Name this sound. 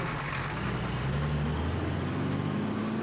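truck engine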